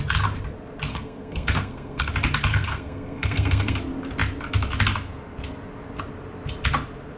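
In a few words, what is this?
keyboard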